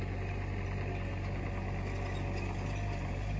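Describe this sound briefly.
Sany SY35U mini excavator's diesel engine running steadily.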